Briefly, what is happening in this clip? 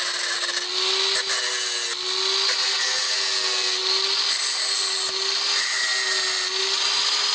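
Small handheld electric grinder with a cutting disc running continuously as it cuts through the wire spokes of a bicycle wheel.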